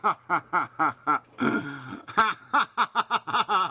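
A man laughing: a long run of rhythmic ha-ha bursts, about five a second, loud and unbroken, with a short drawn-out stretch about two seconds in.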